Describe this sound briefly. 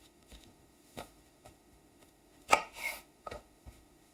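A chef's knife cutting chestnut mushrooms into quarters on a wooden cutting board.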